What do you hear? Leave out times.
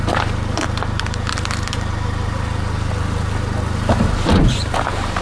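Scattered clicks and knocks of a car's body and trim being handled, over a steady low hum.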